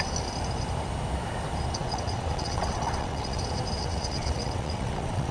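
Riverbank ambience: a steady low rumble with faint, high-pitched chirping that comes and goes.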